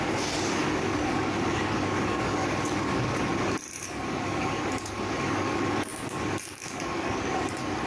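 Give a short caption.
Proberos AM5000 spinning fishing reel being cranked by hand, its rotor and gears running with a steady whirr.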